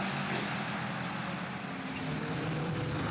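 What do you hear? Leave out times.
Chrysler Viper GTS-R race car's V10 engine running hard, its revs dropping steeply on downshifts under braking and climbing again through the gears as it accelerates past and away, with several sharp pitch drops at the upshifts.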